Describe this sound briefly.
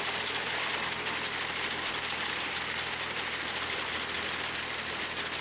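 1939 Fordson N tractor's four-cylinder engine running steadily under load as it pulls a reaper-binder, mixed with the steady clatter of the binder's mechanism cutting and tying oats.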